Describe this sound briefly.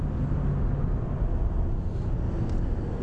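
S&S 124-cubic-inch fuel-injected V-twin of a Big Dog trike idling with a steady low rumble.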